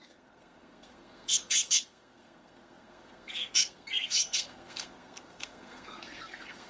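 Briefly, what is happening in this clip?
Pet budgerigars in a cage chattering and squawking: bursts of rapid, sharp chirps and squawks come in several clusters with short pauses between them.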